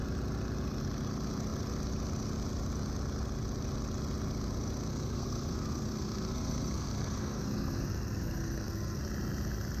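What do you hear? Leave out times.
Boeing Stearman biplane's radial engine and propeller running steadily in flight, heard from the open cockpit with wind rushing past. The level holds even and unbroken.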